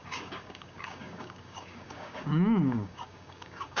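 A man eating pancake: faint chewing and small knife-and-fork clicks, with a closed-mouth 'mmm' hum about two and a half seconds in whose pitch rises and then falls. A sharp click of cutlery on the plate comes near the end.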